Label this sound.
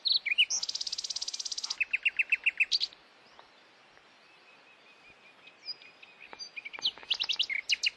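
bird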